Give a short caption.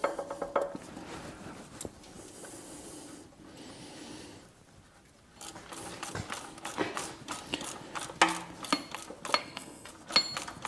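Steel gears, shims and bearing retainer clink and clank against the cast-iron transmission housing of a Farmall H as the main sliding gear shaft assembly is worked into place by hand.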